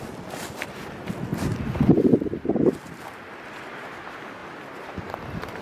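Footsteps swishing through dry grass and weeds, with rustling that grows louder for about a second, around two seconds in.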